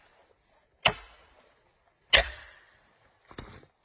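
Felling wedge being pounded into the back cut of a large tree: two hard strikes about a second and a quarter apart, each ringing briefly, then a lighter knock near the end.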